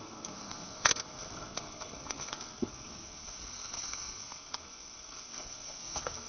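Steady hiss of a moving vehicle's interior picked up by a dashcam's microphone, with a faint steady high whine, scattered light clicks and rattles, and a sharp double click about half a second in.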